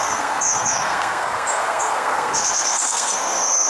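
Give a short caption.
Bohemian waxwings calling: a scatter of high, thin trilling notes.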